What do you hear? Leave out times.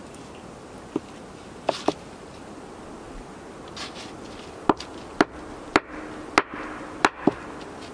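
Wooden club striking the spine of a blade set into a short dogwood stick, batoning it to split off a thin blank.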